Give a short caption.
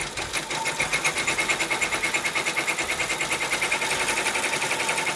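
Ricoma multi-needle embroidery machine running at speed, a fast even stitching rattle as it tacks down chunky chenille yarn.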